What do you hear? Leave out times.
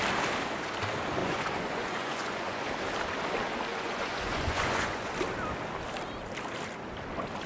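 Sea surf: small waves washing in and draining over shallow water on a sandy beach.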